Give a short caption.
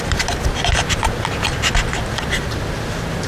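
Kittens' claws scratching and catching on a blanket and a plush toy as they play.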